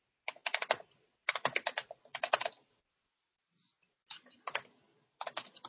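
Typing on a computer keyboard, several quick runs of keystrokes with a pause of over a second near the middle.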